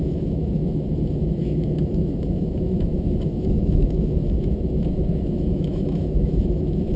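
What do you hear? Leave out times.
Airbus A321-200 cabin noise while taxiing: the CFM56 engines running at low taxi thrust, heard from inside the cabin as a steady low hum.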